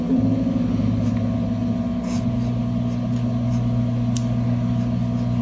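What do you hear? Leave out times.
Fountain pen nib scratching across paper as it writes, with faint scattered ticks over a steady low hum.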